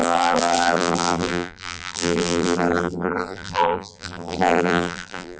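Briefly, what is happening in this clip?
A dog growling in play while tugging at a stick held in its jaws.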